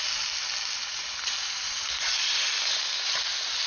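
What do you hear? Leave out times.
Marinated meat sizzling loudly in a hot aluminium pan.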